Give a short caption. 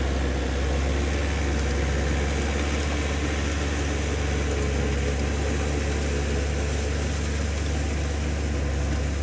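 Compact tractor's diesel engine running steadily under load as it drags a rotary tiller through a flooded rice paddy, churning the mud.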